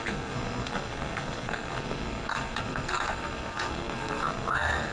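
Irregular metallic clicks of a 22 mm spanner being worked on the rear axle nut of a Derbi moped, tightening the nut, with a short squeak near the end.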